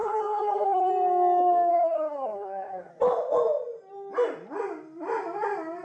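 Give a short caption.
A dog howling: long, wavering howls that slide down in pitch, in several bouts with short pauses between them.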